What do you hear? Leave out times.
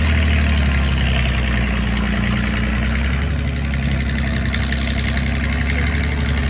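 Vintage fire engine's engine running at low speed as the truck rolls slowly by, a steady low note that rises and falls a little with the throttle.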